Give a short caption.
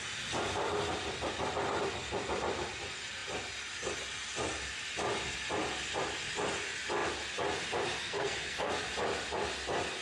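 Steam locomotive pulling away, its exhaust beats growing louder and quickening as it gathers speed, over a steady hiss of steam.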